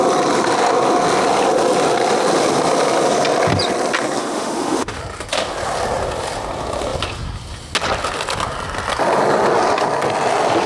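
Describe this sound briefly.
Skateboard wheels rolling over concrete and paving, a steady rough rumble that breaks off and starts again several times. A few sharp snaps of the board popping and landing are heard along the way.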